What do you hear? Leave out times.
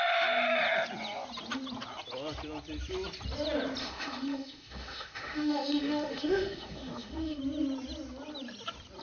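A flock of chickens clucking around a coop.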